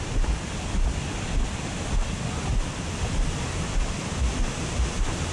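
Steady rush of falling water from Smith Falls. Regular low thumps come about twice a second, in step with walking along the wooden boardwalk.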